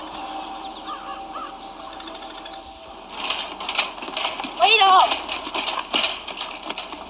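Footsteps on wooden jetty boards in the second half, over quiet lakeside ambience. A short voice-like call sounds about four and a half seconds in.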